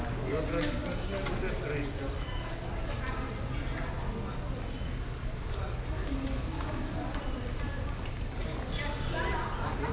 Lisbon, Escolas Gerais - street corner
conversation on the street, tram 28 arriving, departure. binaural, use headphones
Lisbon, Portugal, 3 July, ~12:00